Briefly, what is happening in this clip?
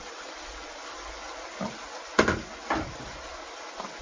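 Wooden utensil stirring sliced bitter melon through tomatoes and onions in a non-stick wok, with irregular scrapes and knocks against the pan over a low, steady sizzle of frying.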